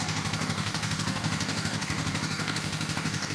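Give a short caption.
Stationary 25 HP diesel engine running steadily, driving a belt-driven tubewell water pump, with water gushing from the outlet pipe into the tank.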